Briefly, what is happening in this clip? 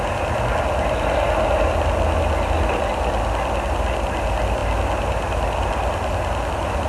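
Steady low rumble of an engine idling, unchanging throughout.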